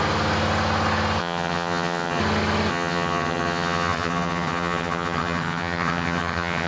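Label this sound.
motorcycle engine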